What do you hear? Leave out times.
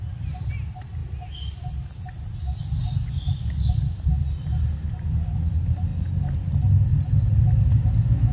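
Steady high-pitched insect drone.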